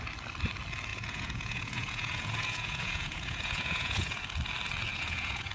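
Plastic RC toy dump truck's small electric motor and gearbox whining steadily as it drives over dirt and stones, with a few short knocks.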